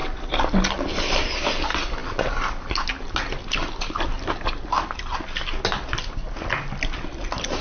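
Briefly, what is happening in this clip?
Close-up eating sounds: chewing and biting of rice and pork, with short clicks of spoons and forks on plates.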